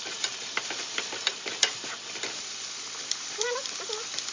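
Diced Spam and tuna sizzling in a hot frying pan, stirred with a wooden spatula that clicks and scrapes against the pan. A brief wavering squeak comes near the end.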